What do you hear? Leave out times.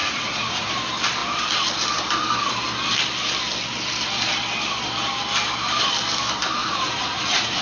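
Toy electric train running on sectional track: a steady motor whir with a wavering whine, and frequent clicks of the wheels over the rail joints.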